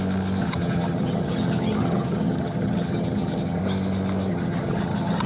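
North American porcupine chewing leaves up close: soft, irregular crackles, clicks and rustling of the plants it is eating, with one sharper click near the end. A faint low hum runs underneath and stops shortly before that click.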